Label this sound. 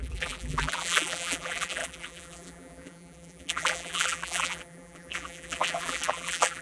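water splashing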